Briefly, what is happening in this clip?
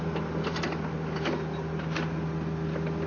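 John Deere mini excavator running steadily.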